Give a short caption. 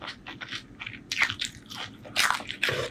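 Close-miked crunchy chewing and biting: a dense run of sharp crunches as raw vegetable and crisp food are chewed.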